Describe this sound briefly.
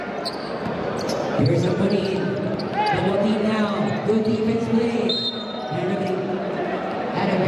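Indoor basketball game: a ball bouncing on the hardwood, a few short high squeaks and shouting voices echoing in a large gym.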